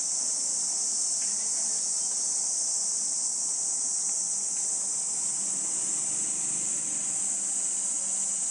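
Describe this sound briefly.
A steady, high-pitched chorus of summer insects shrilling without a break.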